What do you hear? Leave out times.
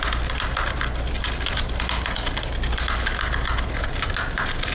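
Gerbil gnawing and shredding a cardboard toilet paper roll: fast, dense clicking of teeth biting through cardboard, broken by a few short pauses.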